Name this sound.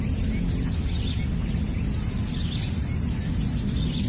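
engine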